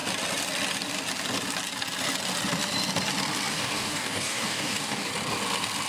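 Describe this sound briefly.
Electric ride-on toy UTV driving over a concrete driveway: its hard plastic wheels crunch and rattle on the gritty pavement over the whirr of its small drive motor.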